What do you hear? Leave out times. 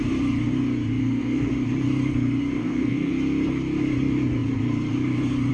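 Welsh Pit Bike's single-cylinder four-stroke engine running at steady throttle as the bike is ridden along a trail.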